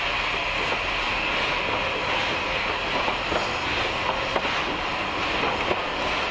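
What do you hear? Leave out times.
Passenger coaches of a steam-hauled train rolling slowly past on jointed track, a steady rumble with irregular clicks of the wheels over rail joints and points.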